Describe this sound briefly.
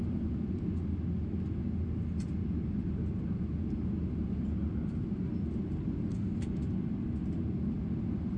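Steady low rumble in the cabin of a Boeing 737-800 taxiing after landing, its CFM56 engines at idle, with a few faint clicks now and then.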